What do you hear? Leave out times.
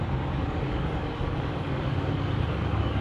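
A slow procession of cars and pickup trucks driving past close by, their engines rumbling steadily, with short horn toots along the way.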